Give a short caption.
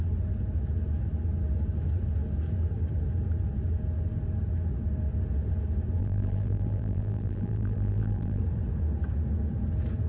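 Boeing 787's GE GEnx turbofans at takeoff power, heard inside the cabin over the wing through the takeoff roll and liftoff.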